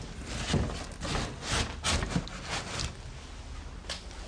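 Footsteps and scuffs on a wooden floor, mixed with rustling and knocking as things are brushed and handled, with one sharp thump a little under a second in. The sounds are irregular and grow quieter after about three seconds.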